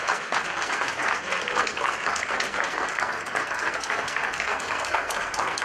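An audience applauding: many people clapping steadily in a large room.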